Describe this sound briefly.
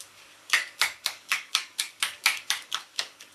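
Metal spoon clinking and scraping against a stainless steel pan while mashing roasted eggplant, tomato and pepper. A few separate strokes come first.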